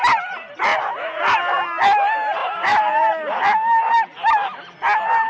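A chorus of harnessed Siberian huskies barking, yipping and whining at once. Sharp barks come about every half second to second over long wavering whines and howls. This is the excited clamour of sled dogs held back at a race start.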